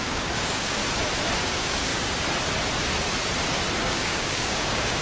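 Steady hiss of static, like white noise, at an even level with no change, cutting off abruptly near the end.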